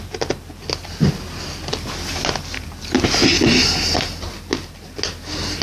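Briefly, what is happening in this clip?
Hard sour candy being crunched and chewed in the mouth close to the microphone.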